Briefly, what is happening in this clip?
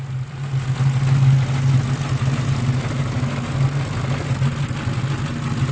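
Ford 4.6 V8 with a Victor Jr intake idling steadily with a busy sound like a sewing machine. It sits at a high idle that a new idle air control valve has not cured.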